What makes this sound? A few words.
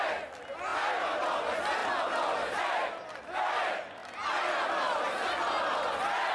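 crowd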